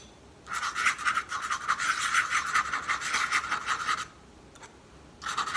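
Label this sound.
pen nib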